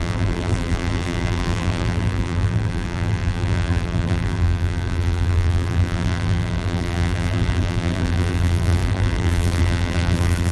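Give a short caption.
BNSF double-stack intermodal freight train passing, its container well cars rolling by with a steady rumble of wheels on the rails.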